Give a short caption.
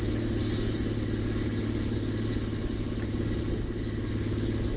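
The Caterpillar 3406 diesel of a Peterbilt 359 runs at a steady pull while hauling a 23-tonne steam engine, heard from behind on the load.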